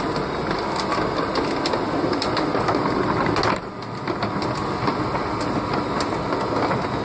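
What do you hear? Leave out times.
LGB model rack-railway locomotive (22460) running: a steady whirring of its electric motor and gear drive, with fast fine clicking of wheels on the track, heard from on board the train.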